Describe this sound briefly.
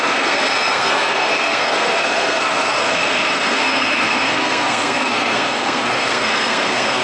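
Airbus A380's four Engine Alliance GP7200 turbofans running at low thrust as it taxis: a steady rushing jet noise with a thin, even high-pitched whine over it.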